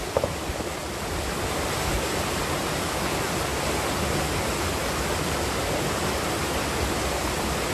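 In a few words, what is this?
rushing noise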